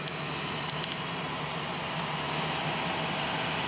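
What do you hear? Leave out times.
Steady loud rush and hum of a running Ford F-450 ambulance.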